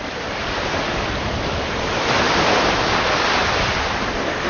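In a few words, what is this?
ocean surf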